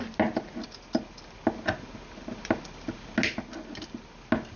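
Small, sharp, irregular clicks and taps of needle-nose pliers and fingers working a coil of nichrome resistance wire onto a wire lead, about a dozen in all, the loudest a little past the middle.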